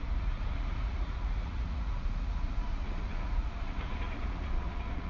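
Steady low rumble with a faint hiss, with no distinct knocks or other events.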